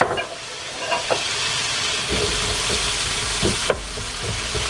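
Sliced onions sizzling in melted butter in a frying pan on medium-high heat, stirred with a wooden spoon that knocks against the pan a few times. The sizzle drops to a lower hiss about four seconds in.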